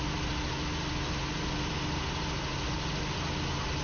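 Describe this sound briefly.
Helicopter in flight: a loud, steady drone of engine and rotor with a constant hum.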